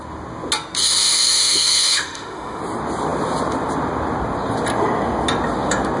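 Cordless drill-driver briefly spinning a socket to tighten a brake caliper bolt: a click, then about a second of high-pitched motor whine that cuts off. Softer, steady handling noise follows.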